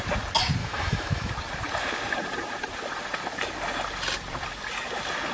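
Water splashing and sloshing as a baby elephant rolls and thrashes in a shallow muddy river, with wind rumbling on the microphone and a few sharp splashes, the clearest about half a second in.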